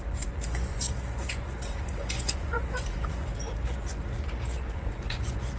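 Black Silkie chickens feeding on a tiled floor: many short sharp clicks from their beaks pecking at the tiles, with a few quiet clucks around the middle, over a steady low hum.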